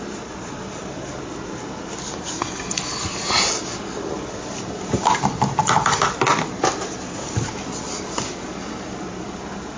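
Light clicks and taps from painting tools being handled: a short scratchy rustle, then a quick cluster of small sharp clicks about four and a half to six and a half seconds in, over faint room hiss.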